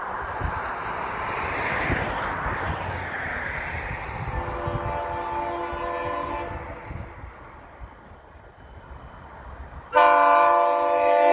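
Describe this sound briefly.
GO Transit commuter train's diesel locomotive sounding its horn in the grade-crossing pattern, long, long, short, long, the standard warning for a level crossing ahead. The train's low rumble builds after the last blast as it draws near.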